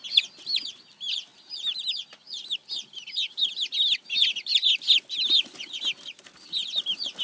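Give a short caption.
A brood of Silkie chicks peeping continuously: rapid, high-pitched cheeps from several birds at once, overlapping without pause.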